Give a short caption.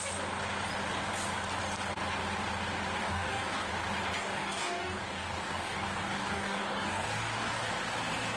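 Logging truck's diesel engine running steadily with heavy road and mechanical noise.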